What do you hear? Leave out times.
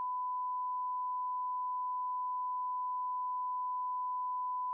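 Steady 1 kHz sine-wave test tone, the line-up tone played with television colour bars.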